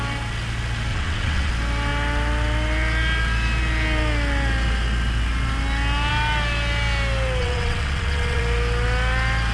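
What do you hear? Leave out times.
A ride-on lawn tractor's engine running steadily while mowing, loud and low. Over it.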